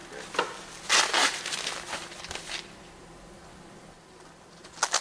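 Nylon straps and fabric of a bulletproof backpack plate carrier rustling and rubbing in short bursts as it is handled on the body. After a quiet pause of about two seconds, a quick run of sharper rustles and clicks comes near the end.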